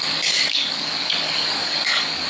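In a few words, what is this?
cutlery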